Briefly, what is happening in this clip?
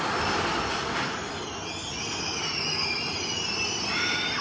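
A rail vehicle rolling along with a steady rumble.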